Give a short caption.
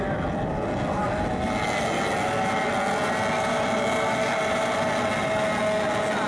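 A pack of small two-stroke racing outboard motors on stock outboard runabouts running flat out, several engine notes blending into one steady drone.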